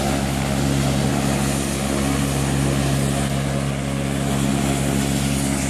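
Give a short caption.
Air-ambulance helicopter running on the helipad with its main rotor turning, held at ground idle ahead of lift-off. The loud, steady engine and rotor sound does not change throughout.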